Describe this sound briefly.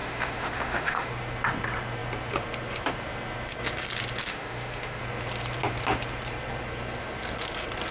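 Thin plastic wrapping crinkling and tearing in irregular bursts as a pet-fountain filter is unwrapped.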